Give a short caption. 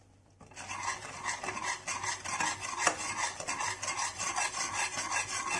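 Metal spatula stirring and scraping thick melted jaggery syrup in a non-stick pan, in quick repeated strokes. The syrup has reached the set stage.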